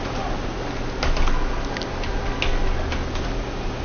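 Computer keyboard typing: a handful of faint, unevenly spaced key clicks as a web address is entered.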